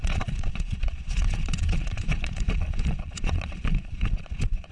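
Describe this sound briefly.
Wind buffeting and knocking on a GoPro worn on the collar of a running German Shorthaired Pointer, with many thumps from the dog's strides.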